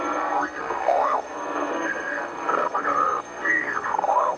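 Marine VHF radio transmission from the tanker Exxon Valdez: a man's voice in noisy, band-limited radio audio, with whistling squeals sliding up and down over a steady hum. It is the captain's call reporting the ship aground and leaking oil.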